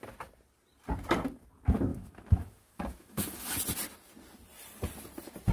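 Knocks and thumps of a styrofoam box being handled and carried across a wooden board, with a brief scraping rustle a little past the middle.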